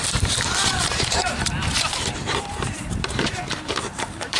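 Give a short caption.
Indistinct shouts and chatter of players and spectators, over a fluctuating low rumble of wind on the microphone, with scattered small clicks.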